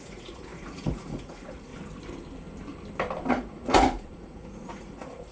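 Boiling water from a kettle poured over cooked rice in a metal sieve and draining through into a pan in a sink, a low steady trickle. A few sharp knocks land about three to four seconds in.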